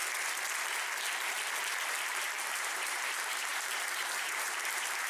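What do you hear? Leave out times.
Audience applauding steadily after a brass band piece ends.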